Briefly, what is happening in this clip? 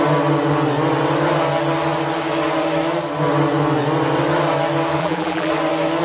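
Quadcopter drone hovering in flight, its propellers and motors making a steady buzzing hum.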